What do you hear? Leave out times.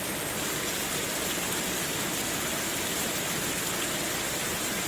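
Waterfall: a steady, unchanging rush of falling water.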